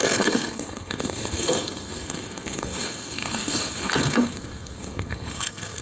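Scattered crackling and rustling of handling and footsteps on dry forest litter, with a louder rustle of a black plastic rubbish bag about four seconds in as litter is put into it.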